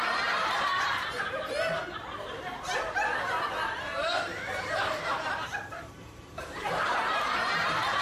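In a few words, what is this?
laughter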